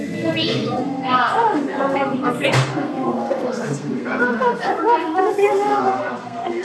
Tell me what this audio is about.
Soundscapes > Urban
Restaurant ambient sound with the coffee machine
people, food, soundscape